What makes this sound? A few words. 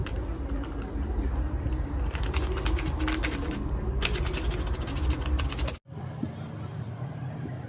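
plastic sachet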